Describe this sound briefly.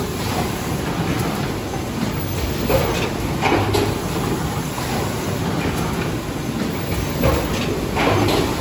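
Automatic rigid box making machine running.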